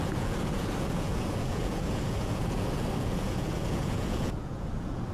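Steady rushing of water from a small waterfall, which drops away abruptly about four and a half seconds in.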